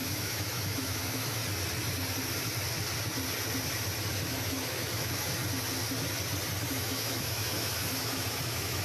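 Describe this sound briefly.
Twin-engine turboprop aircraft running at idle on the ground, a steady low engine drone with a high turbine hiss over it.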